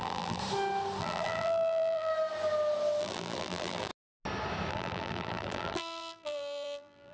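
A passing diesel multiple-unit train sounds its two-tone horn, a short low note then a longer high note that sinks in pitch as it goes by, over its engine and wheel noise. Then a diesel locomotive runs in and gives a loud two-tone horn, a short higher note then a longer lower one.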